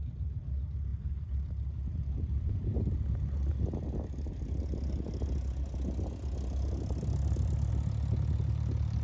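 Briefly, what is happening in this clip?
Piston engine of a World War II-era propeller warplane taxiing, a steady low drone.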